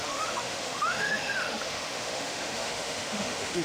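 Steady rush of water in a splash pool, with high children's voices calling over it.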